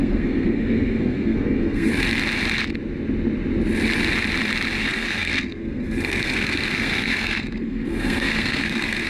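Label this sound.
feed truck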